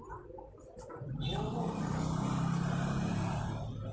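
A road vehicle passing by: its engine hum and road noise build about a second in, peak in the middle and fade toward the end.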